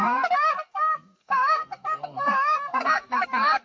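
Several hunters blowing Canada goose calls hard and fast: overlapping honks and clucks, each note breaking sharply upward, with a short pause about a second in.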